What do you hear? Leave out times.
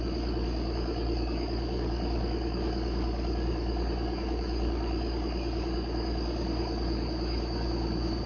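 Motorboat engine running steadily at speed, with a high steady whine over its hum.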